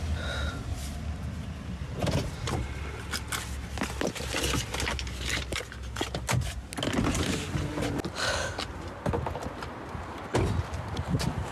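A series of sharp knocks and clicks over a low rumble, with the loudest thump about ten seconds in.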